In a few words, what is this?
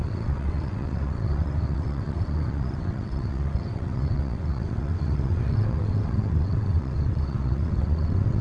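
cricket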